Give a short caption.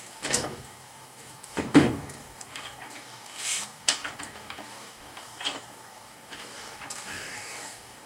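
A rag rubbing and wiping over a truck's front wheel hub, with scattered small clicks and knocks.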